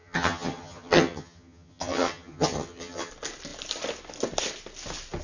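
Plastic wrapping and a cardboard card box being handled and crinkled: a run of irregular sharp rustles and taps.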